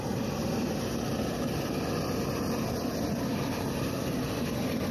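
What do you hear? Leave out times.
Long-handled propane torch burning with a steady low rushing noise, its flame pointed down into a railroad switch between the point and the stock rail to thaw snow and ice.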